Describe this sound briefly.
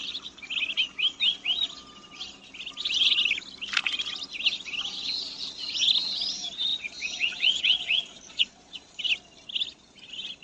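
Muscovy ducklings peeping as they feed on grain.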